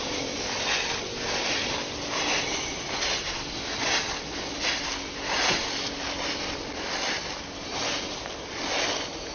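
Footsteps rustling through a thick layer of fallen autumn leaves at a steady walking pace, each step a soft swish.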